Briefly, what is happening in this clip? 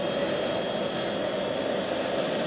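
Miniature gas turbine in a scale model GT3 locomotive running steadily: a high turbine whine that holds nearly level in pitch over a constant rush of jet exhaust noise.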